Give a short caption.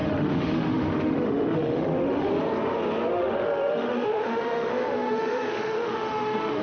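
Several D2 sprint car engines running together at speed on a dirt oval. The engine notes rise and fall as the cars circle the track.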